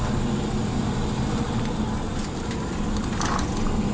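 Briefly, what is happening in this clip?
Scania OmniLink city bus running, its engine and drivetrain giving a steady low rumble.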